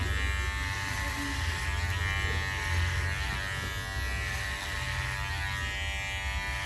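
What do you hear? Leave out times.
Electric hair clippers fitted with a 4.5 mm guard, buzzing steadily as they cut the short hair on the sides of a head, the level rising and dipping slightly as the blade moves through the hair.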